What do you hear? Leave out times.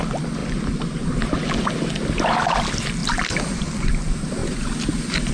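Light splashing and rustling of water, in two short bursts.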